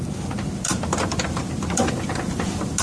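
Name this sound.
CRT monitor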